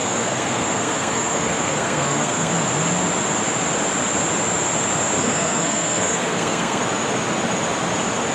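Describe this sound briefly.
Steady rushing of a muddy, flowing river, with a continuous high-pitched buzz running above it.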